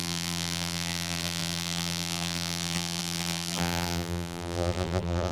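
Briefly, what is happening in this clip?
Porsche 991.2 Carrera S 3.0-litre twin-turbo flat-six, breathing through a valvetronic catback exhaust and catless downpipes, cold-started.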